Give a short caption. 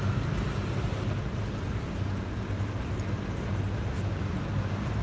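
Steady low rumble and hum of urban street background noise.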